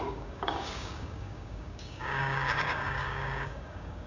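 A couple of light clicks as the shaken xóc đĩa bowl and plate settle, then a hidden vibrating result detector buzzes twice, each buzz a steady low hum lasting about a second and a half, the second starting near the end. Two vibration pulses are the device's signal for an even result (chẵn).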